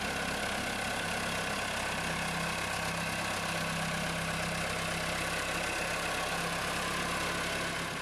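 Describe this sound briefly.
Sellick SD-80 rough-terrain forklift's engine running steadily as it carries a log, its pitch shifting a few times as the engine speed changes.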